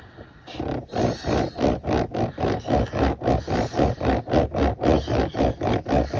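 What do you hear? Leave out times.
Rubber tyres of a Hot Wheels Bigfoot monster truck toy rolling and scraping on a smooth hard surface as it is pushed rapidly back and forth by hand.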